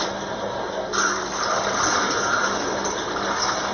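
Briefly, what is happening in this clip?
Water running from a single-lever kitchen faucet into a glass bowl.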